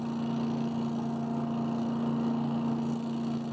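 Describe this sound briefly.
Scag Giant Vac leaf vacuum running steadily. Its 18 horsepower Briggs & Stratton Vanguard engine and fan make a constant drone with a strong steady hum.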